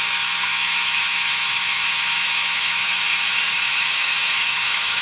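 Creality Falcon2 diode laser engraver running a cutting pass on silicone rubber: a steady whirring hiss from the machine.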